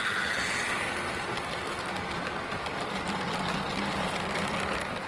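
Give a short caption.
Heljan Class 17 Clayton OO-gauge model locomotive hauling coaches round a model railway, its noisy motor running and its wheels running on the track.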